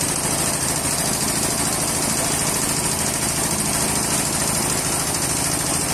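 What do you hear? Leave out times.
Hammer mill driven by a small single-cylinder diesel engine, running steadily while crushing glass bottles into powder.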